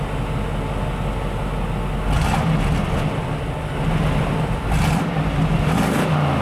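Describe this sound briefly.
Exhaust of a 1994 Buick Roadmaster's 5.7-litre LT1 V8 at the tailpipe, running with a steady low rumble and revved up several times, the sound swelling and dropping back each time.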